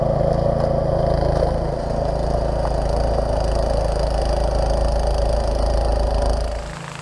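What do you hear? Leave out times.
Snowblower engine running steadily while throwing snow.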